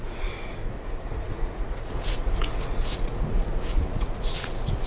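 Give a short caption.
Close-mic ASMR cleansing sounds: a damp cloth rubbed and dabbed against the microphone, giving an irregular run of soft crackling clicks.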